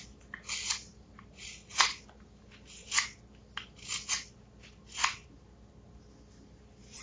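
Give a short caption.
Carving knife slicing shavings off the back of a cherry-wood ladle bowl, cut after cut, hitting the high spots to even it out.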